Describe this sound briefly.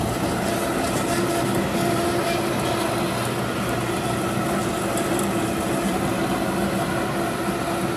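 W.F. Wells F-15 horizontal band saw running with its blade cutting into a clamped metal workpiece under flowing coolant.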